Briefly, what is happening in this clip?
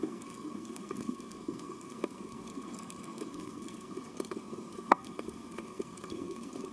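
Underwater ambience on a shallow coral reef: a constant crackle of scattered sharp clicks over a low wash of water, with a faint steady hum underneath.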